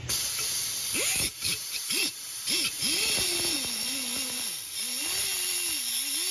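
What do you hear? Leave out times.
Hammer blows on a cold chisel against seized screws.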